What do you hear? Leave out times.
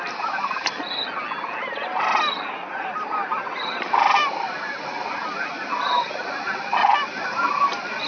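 A flock of sandhill cranes calling. A steady background chorus of many birds runs throughout, and several louder calls from nearer birds stand out over it.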